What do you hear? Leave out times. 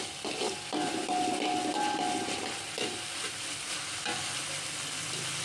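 A metal spatula scraping and tapping around a steel wok, stirring vegetables that sizzle in hot oil.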